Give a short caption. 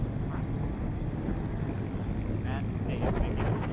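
2005 Suzuki GSX-R1000 inline-four with a full Yoshimura exhaust running at a steady cruise, its engine note holding nearly constant pitch.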